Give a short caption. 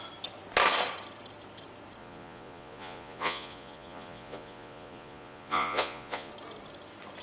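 Plastic toy blocks clicking and knocking as a baby handles and stacks them: scattered small ticks with a few louder knocks.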